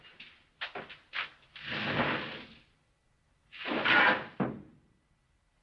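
A man's laughter trailing off in short bursts, then two longer noisy sounds, the second the loudest, dying away about four and a half seconds in.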